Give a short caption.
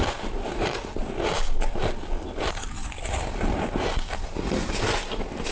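A person biting and chewing mouthfuls of powdery, snow-like ice, a continuous run of quick irregular crunches and crackles.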